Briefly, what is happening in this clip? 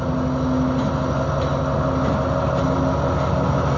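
Convoy of Colas Rail Freight Class 70 diesel locomotives.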